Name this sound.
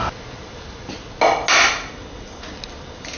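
citrus juicer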